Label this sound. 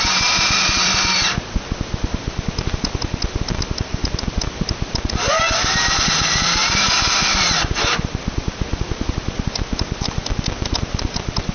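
cordless drill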